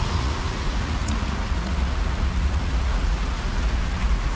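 Steady rain falling on a wet garden table and plants, a continuous even patter with a few single drops ticking out, over a low rumble.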